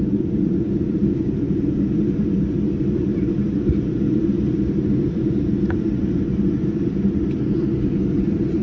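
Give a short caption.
Steady low cabin rumble inside a Boeing 787-9 rolling along the taxiway after landing: engines at idle with the hum and drone of the airframe and wheels, and a few faint ticks.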